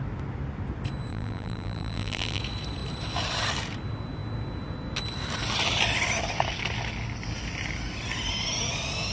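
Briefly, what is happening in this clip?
Small electric motors of a LEGO RC café racer motorcycle whining as it drives.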